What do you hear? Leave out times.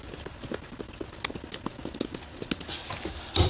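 Small steel wrench clicking and ticking against the hydraulic line fittings as the lines are worked loose from a power steering rack.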